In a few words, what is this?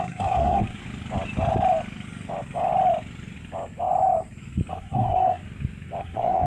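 dove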